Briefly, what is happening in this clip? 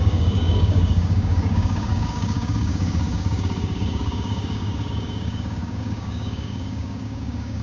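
A steady, low engine-like rumble that slowly fades, with the scraping of a hand rasp roughening a rubber inner tube for patching.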